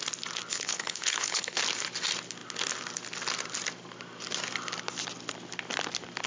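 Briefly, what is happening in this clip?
Clear plastic film lid from a meal tray crinkling as it is handled and held up, with dense irregular crackles.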